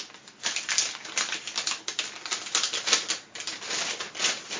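Paper packaging rustling and crinkling as items are lifted out of a cardboard shipping box, in a quick irregular run of crackles.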